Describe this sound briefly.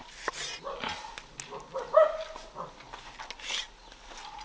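A dog barking.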